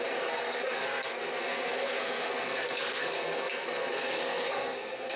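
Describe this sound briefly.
FAUN Powerpress rear-loader garbage truck's hydraulic packer running a compaction cycle, the engine and hydraulic pump droning steadily. Sharp cracks and snaps come through it as furniture is crushed in the hopper.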